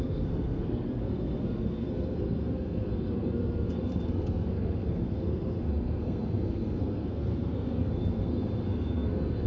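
Steady, loud rumble of automatic car wash machinery heard from inside the car's closed cabin.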